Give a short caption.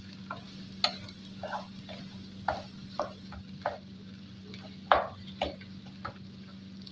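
Wooden spatula stirring radish bhujia in a non-stick pot on a gas stove, with scattered scrapes and knocks against the pot over a steady low hum.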